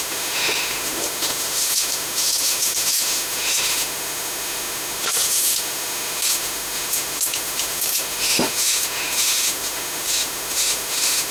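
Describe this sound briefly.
Thin metal chain clinking and sliding as fingers drag and arrange it on a card: irregular light jingles and rubbing.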